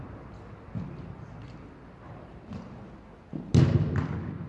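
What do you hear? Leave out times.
A football being kicked and thudding several times in a large echoing hall.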